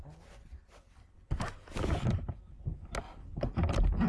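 Handling noise from the camera being picked up and moved: rustling, with a string of knocks and a few heavy thumps around four seconds in.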